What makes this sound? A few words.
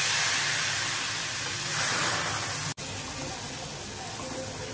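sizzling pan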